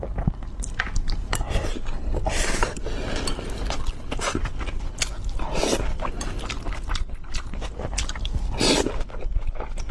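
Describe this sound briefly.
Close-miked eating sounds.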